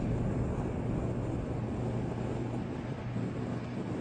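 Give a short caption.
Steady low rumbling drone.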